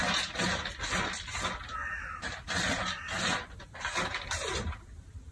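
Crows cawing several times in a row over about five seconds.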